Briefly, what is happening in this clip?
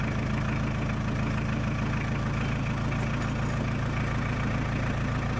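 Shibaura N844 four-cylinder diesel of a New Holland Boomer 3040 compact tractor running steadily.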